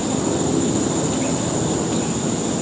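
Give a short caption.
Steady high-pitched chorus of summer insects, one unbroken trill held throughout, over a low, even background rumble.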